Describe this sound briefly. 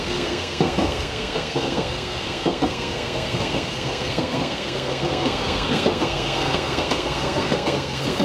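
Toyama Chihō Railway electric train running along the line, heard from inside the carriage: a steady rumble and clatter of steel wheels on the rails, with frequent short knocks.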